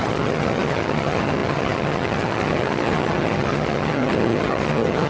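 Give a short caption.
A brook in flood, with fast white water rushing loudly and steadily.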